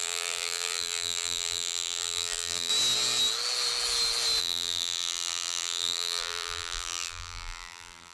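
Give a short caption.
Angle grinder working steel.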